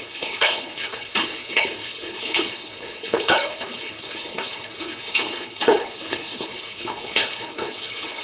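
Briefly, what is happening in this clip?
Beetroot, onion and spices sizzling in oil in a metal pan while being sautéed, with a spatula scraping and knocking against the pan.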